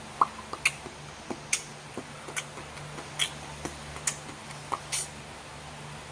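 A person eating a sauce-covered chicken wing: scattered short wet mouth clicks and lip smacks, roughly one every half second to second, over a low steady hum.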